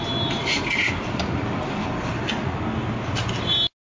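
A metal spoon scraping and clicking a few times against a ceramic plate as jam is spread on a puri, over steady low background noise.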